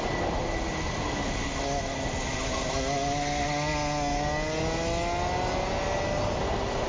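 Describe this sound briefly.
Rotax Max 125cc two-stroke kart engine at racing speed, its pitch climbing as it accelerates and falling off as it slows, over and over through the lap.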